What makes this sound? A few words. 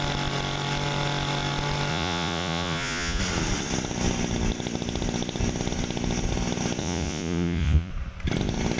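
brush cutter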